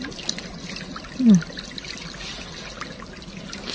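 Water trickling and dripping off a square lift net as it is raised out of the river. A short, loud voice sound with falling pitch comes about one and a half seconds in, and a brief louder burst comes near the end.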